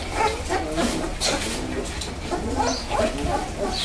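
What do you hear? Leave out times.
Young Mudhol Hound puppies squeaking and whimpering while they nurse: a string of short, wavering high cries, with faint clicks.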